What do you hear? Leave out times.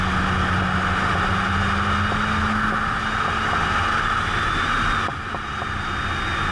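Sport motorcycle engine running under way, its pitch rising and falling with the throttle, over a steady rush of wind on the microphone.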